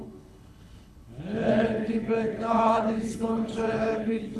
Sant Agnello, Italie - Red procession of Easter
For Easter (Pasqua in italian), in the little village of Sant' Agnello, near Sorrento, women and men wear red costumes for the first procession in the night, at midnight. They go, singing, from a church to an other church of the village.